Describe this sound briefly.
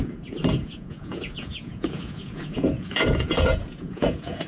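A chicken clucking in a rapid run of sharp calls.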